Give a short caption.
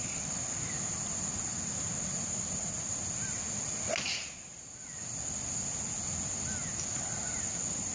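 Golf club striking a ball.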